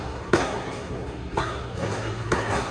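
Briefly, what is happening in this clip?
Pickleball paddles striking a plastic pickleball through a rally.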